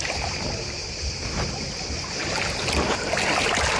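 Small sea waves lapping and trickling over a pebble beach at the water's edge, with a louder wash near the end.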